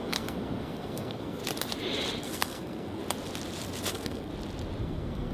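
Footsteps crunching through dry leaves and brush: a run of scattered crackles and snaps, over a low rumble of wind on the microphone.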